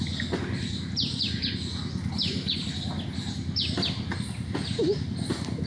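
A bird calling over and over: sharp, high notes that fall quickly in pitch, mostly in quick pairs, repeating every second or so, over a faint steady outdoor hum.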